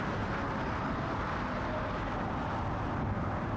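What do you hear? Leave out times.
Jet airliner engines running.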